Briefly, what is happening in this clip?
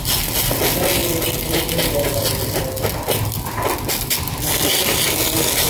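Potato dough sizzling and crackling in hot oil in a small nonstick frying pan.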